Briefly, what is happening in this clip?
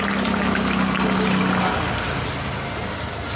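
Battered eggplant fritters (baigani) sizzling in hot oil in a steel kadai, a steady hiss with scattered crackles.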